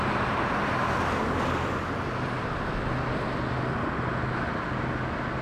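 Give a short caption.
Scania NextGen S500's straight-six diesel running through an open exhaust as the truck pulls away and accelerates.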